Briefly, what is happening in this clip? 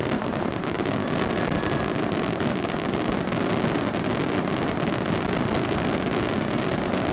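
A dense barrage of fireworks, many shells bursting and crackling at once in an unbroken din of rapid reports.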